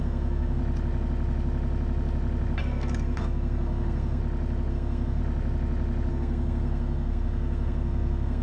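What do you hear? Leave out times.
Bobcat 325 mini excavator's diesel engine idling steadily, with a few light metallic clinks of a wrench on the bucket linkage as a grease fitting is tightened.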